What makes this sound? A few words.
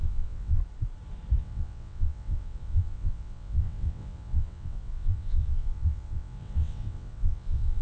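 camera handling noise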